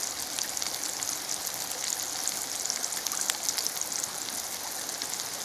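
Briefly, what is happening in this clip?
Oil sizzling and crackling in a pan around frying spelt patties: a steady hiss full of fine, quick pops.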